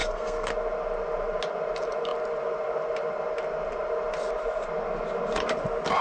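Light handling of plastic-bagged kit parts: a few small clicks and rustles of the packaging, over a steady faint hum, with the plastic bags crinkling more near the end.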